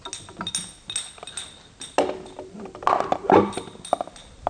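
Metal parts clinking and knocking as a gear pump unit is pushed by hand into its sleeve coupling and motor bracket: light clinks with a faint high ringing at first, then a few sharper knocks, the loudest about three seconds in.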